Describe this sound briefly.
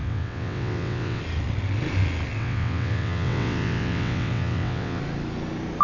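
Engines of an emergency ambulance and a motorcycle moving off through traffic.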